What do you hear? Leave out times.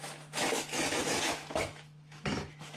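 A cardboard card box being cut open with a knife and its clear plastic insert handled: bursts of scraping, rustling and crinkling of cardboard and plastic.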